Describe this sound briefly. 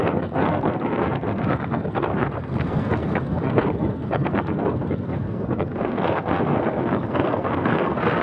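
Wind buffeting the microphone on a moving motorcycle at about 30 km/h: a loud, steady rushing roar with constant flutter, the bike's engine and road noise blended underneath.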